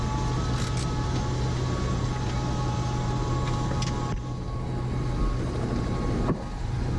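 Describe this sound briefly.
AS350 A-Star helicopter's turbine engine and rotor running, heard from inside the cabin: a steady low drone under a steady high whine. A few light clicks come through over it.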